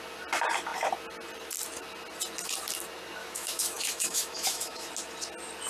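Trading cards and stiff plastic card holders being handled, with scattered small clicks, taps and rustles, a cluster of them about half a second to a second in. A faint steady hum sits beneath.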